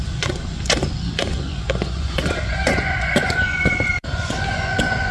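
Footsteps on a concrete road, about two a second, then a rooster crowing from about two and a half seconds in, one long call with a brief break partway through.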